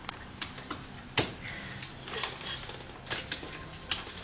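Scattered sharp clicks and taps over a low steady background, the loudest about one and a half seconds in and a few more close together near the end.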